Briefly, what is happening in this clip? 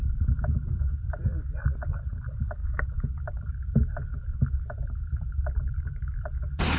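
Muffled underwater sound from a microphone held below the surface: a low rumble with many small bubbling clicks, and all the high end gone.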